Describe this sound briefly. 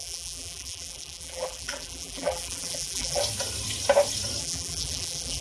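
Minced garlic sizzling in hot cooking oil in a pot, with a steady hiss.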